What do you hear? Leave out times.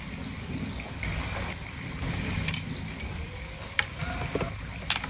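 Fishing rod and reel being handled.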